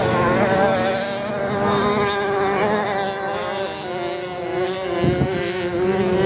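Several off-road motorcycle engines buzzing as the bikes ride the sand track, their pitches wavering up and down with the throttle.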